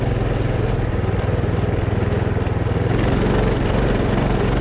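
Coleman Mini Bike 200's small single-cylinder four-stroke engine running steadily as the mini bike rides along a snowy trail.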